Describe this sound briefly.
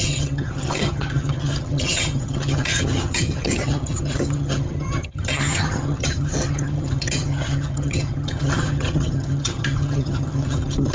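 Cutlery clinking and scraping on ceramic plates and bowls, mixed with the wet sounds of eating by hand, over a steady low hum.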